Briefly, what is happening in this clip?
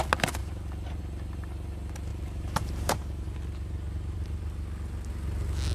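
A car tyre rolls over brittle objects and crushes them in several bursts of cracking and crunching, over a low engine rumble.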